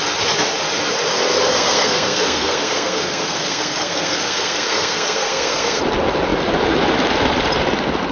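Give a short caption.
Motorized toy brick train running on plastic track: its electric motor whirring and wheels rattling over the track joints in a continuous noisy clatter. The sound shifts abruptly in level and tone a few times.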